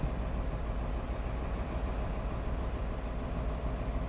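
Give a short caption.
A dhoni's engine running steadily with the boat under way, a constant hum of several steady tones over a heavy low rumble, with wind and water noise mixed in.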